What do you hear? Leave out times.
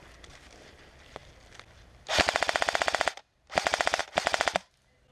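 Airsoft rifle firing on full auto.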